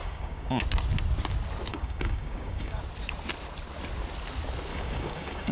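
A person chewing a mouthful of crunchy biscuit: a voiced 'mm' about half a second in, then scattered crisp crunching clicks, over a steady low rumble.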